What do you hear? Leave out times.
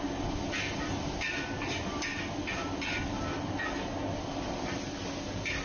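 Metal spatula clanking and scraping against a wok while stir-frying noodles, about ten irregular strikes, each with a short metallic ring, over a steady rushing hum.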